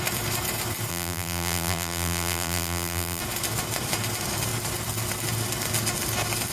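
Flux-cored arc welding arc crackling steadily with many fine pops, over a low hum.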